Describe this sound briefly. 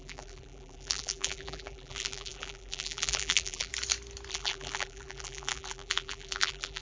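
Foil wrapper of a Pokémon card booster pack crinkling and crackling as it is worked open by hand, in scattered sharp crackles.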